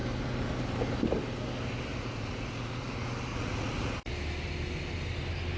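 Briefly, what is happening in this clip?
Steady mechanical hum of a running machine, like an engine.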